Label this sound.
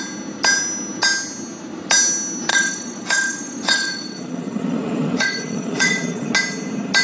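hammer and anvil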